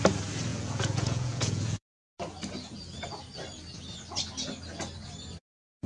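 Chickens clucking and chirping, mixed with scattered clicks and knocks. The sound cuts out completely twice, briefly, and a loud knock comes just before the end.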